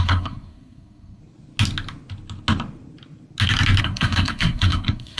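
Typing on a computer keyboard: a short burst of keystrokes, a few scattered keys, then a faster run of typing over the last two seconds.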